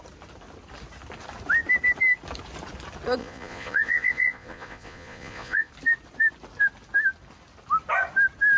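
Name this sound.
whistle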